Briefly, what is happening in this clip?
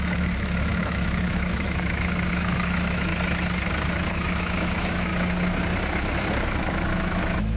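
Off-road truck engine running under load on a trail, revving up and back down a few times. Its sound changes abruptly several times.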